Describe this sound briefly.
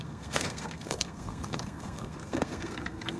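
Chickens pecking and scuffling in grass.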